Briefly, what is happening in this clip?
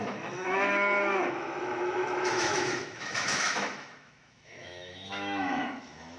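Cattle mooing, three calls.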